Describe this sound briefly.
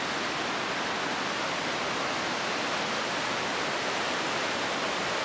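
Waterfall rushing, a steady roar of falling water that slowly grows louder.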